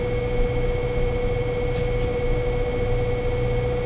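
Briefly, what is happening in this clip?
Electric potter's wheel motor humming steadily while the wheel spins.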